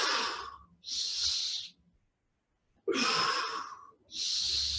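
A man breathing deeply and audibly close to the microphone: two full breaths in and out, each stroke about a second long, paced with a stretching exercise.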